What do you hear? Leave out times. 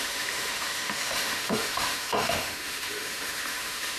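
Steady sizzle of food frying in a pan.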